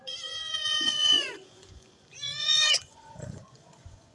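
Kitten meowing twice: a long, high meow that drops in pitch at its end, then a shorter meow about a second later that rises at its end.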